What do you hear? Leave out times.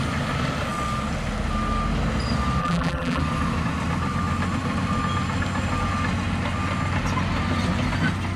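Heavy earthmoving machine's engine running steadily, with its reversing alarm beeping at an even pace in several stretches.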